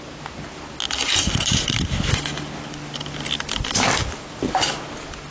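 Footsteps crunching and crackling over leaf litter, twigs and rubble on a ruined floor, in irregular bunches about half a second in and again about three and a half seconds in.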